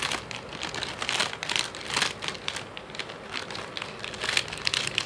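Foil-lined plastic snack packet crinkling in irregular crackles as it is handled and cut open with scissors.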